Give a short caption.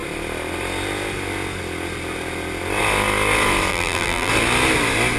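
KTM Duke 390 single-cylinder motorcycle engines idling on a start grid.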